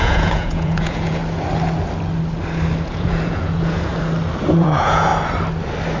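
Wind buffeting the microphone and sea waves washing against a rocky shore make a steady low rumbling noise, with a faint low hum that pulses on and off.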